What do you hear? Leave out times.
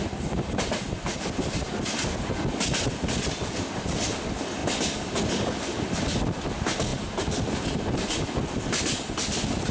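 Running passenger train heard from an open carriage window.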